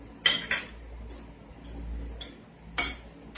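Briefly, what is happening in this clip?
Plates and eating utensils clinking and knocking now and then during a meal at the table, about fifteen sharp, irregular clinks.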